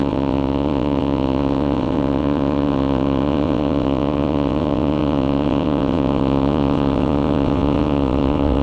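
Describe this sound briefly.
Heavy Oshkosh HET wrecker's diesel engine running steadily as the truck works up a slick snowy hill.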